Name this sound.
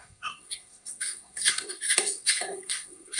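spanner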